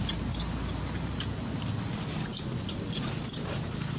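Baby macaque giving several short, high squeaks over a steady rushing wind noise on the microphone.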